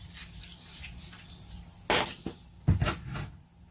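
A sharp click about two seconds in, then two softer knocks about a second later, as a plastic seasoning shaker is handled and put down.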